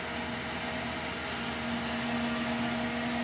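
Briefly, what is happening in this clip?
A Claas forage harvester and a tractor running steadily in a maize field while the harvester chops maize for silage, a constant machine drone with a steady hum.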